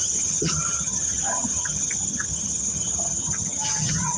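Crickets chirring steadily in the dark, a continuous high-pitched trill, with a few faint clicks and rustles from a bulb being handled.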